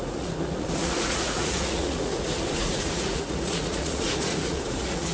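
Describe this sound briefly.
Plastic cape and gloved hands rustling and crinkling in uneven patches as cream is worked through the hair, over a steady low hum.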